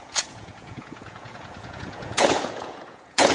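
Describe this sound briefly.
Copy of a 1975-model AK-47 rifle being test-fired: a single shot.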